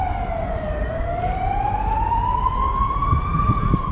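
A siren wailing slowly. Its pitch falls to its lowest about a second in, climbs for nearly three seconds and starts falling again near the end, over a low rumble.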